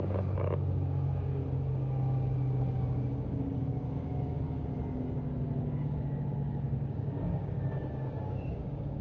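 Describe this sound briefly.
ET122 diesel railcar running on the rails, heard from inside.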